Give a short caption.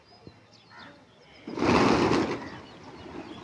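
Rock pigeons' wings flapping.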